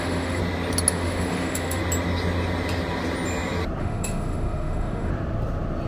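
Steady low hum of room noise with a few faint clinks about half a second in. The high hiss drops away suddenly about three and a half seconds in.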